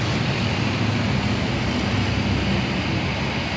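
Steady hiss from the rain-soaked street outside, with a car's low engine hum underneath, heard from inside the car through a partly open side window.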